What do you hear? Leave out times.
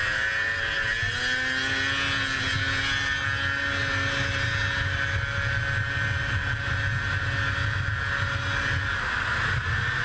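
1981 Arctic Cat El Tigre 6000's 500cc two-stroke engine running flat out at racing speed, loud and steady.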